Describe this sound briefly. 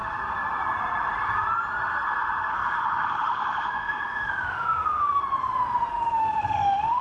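A siren wailing.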